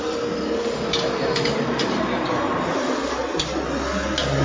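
Metal spatula scraping and clanking against a wok while fried rice is stir-fried, with about six sharp clanks over a steady hiss of frying.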